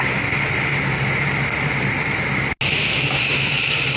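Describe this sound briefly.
Chopped bitter gourd and grated coconut sizzling in a frying pan while being stirred with a wooden spoon.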